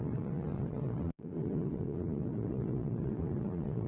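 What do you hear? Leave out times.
Steady cabin noise of an Airbus A220-300 in cruise: the low, even rush of airflow and its geared turbofan engines, heard from a passenger seat.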